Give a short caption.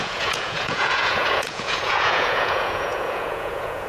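Shotguns firing from a line of guns at driven game birds.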